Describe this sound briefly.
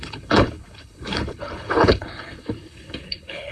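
Skincare items knocking and clattering against a plastic storage box and its drawers as they are pushed into place: a run of sharp, irregular knocks.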